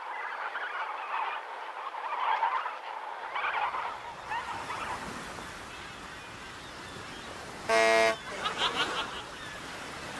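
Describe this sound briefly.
Waterfowl calling.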